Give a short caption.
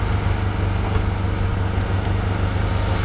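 Cat 568 shovel logger's diesel engine running steadily, its sound swelling and easing a few times as the machine works under load.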